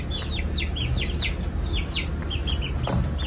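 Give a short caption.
Young chicks, a few weeks old, peeping over and over: a run of short, high chirps that fall in pitch.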